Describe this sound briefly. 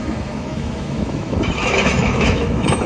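Kubota KX155-3SZ midi excavator's diesel engine running as the machine travels on its rubber tracks, the tracks clattering with many clicks. A steady whine comes and goes over the engine sound.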